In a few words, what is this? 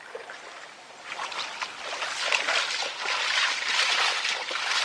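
wading footsteps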